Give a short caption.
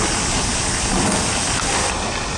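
Outdoor ambience: a steady high-pitched hiss.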